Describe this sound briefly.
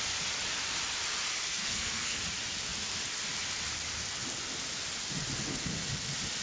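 Heavy thunderstorm: hard rain falling steadily, with low rumbles of thunder.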